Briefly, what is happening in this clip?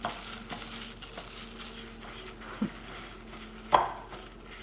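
A gloved hand rubbing and mixing dry rice flour with sweet pumpkin powder in a glass bowl: a steady dry rustling and crinkling of the plastic glove and flour.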